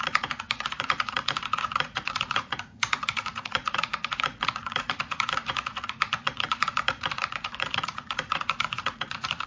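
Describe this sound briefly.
Typing on an Akko 3098 mechanical keyboard with its stock Akko CS Ocean Blue tactile switches and ASA-profile keycaps.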